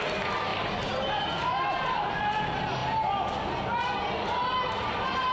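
Soccer-match field ambience: a steady background hum with faint, distant voices calling out across the pitch.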